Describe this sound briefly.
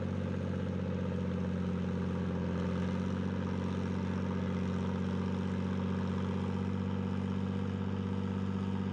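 International Harvester 766 tractor's diesel engine under heavy load, pulling a weight-transfer sled at a steady crawl. The engine note holds even.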